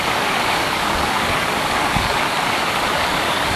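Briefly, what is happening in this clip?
Steady hiss of moving river water, with a few faint clicks.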